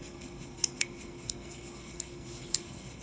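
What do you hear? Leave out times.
Silicone mask spatula stirring a thick mask mixture in a small glass bowl: faint, scattered clicks and taps as the tool knocks against the glass, about seven in all.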